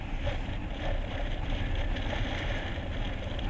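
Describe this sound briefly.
Riding noise from a Honda motor scooter on the road: steady wind and road rumble with the scooter's engine and passing traffic.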